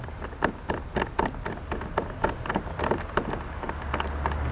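A rapid, irregular run of small clicks and taps, about five a second, from handling the kayak seat's mounting bolts and fittings.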